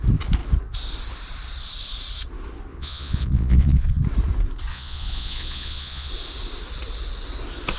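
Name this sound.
spray can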